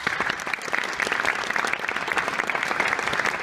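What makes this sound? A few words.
audience applause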